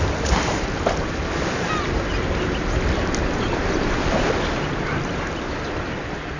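Surf washing on a sandy beach: a steady, even rush of sea noise.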